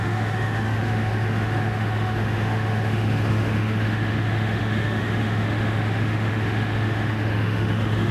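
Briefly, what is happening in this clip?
Tecnam P2002 Sierra's Rotax 912 flat-four engine and propeller droning steadily in cruise, heard inside the cockpit.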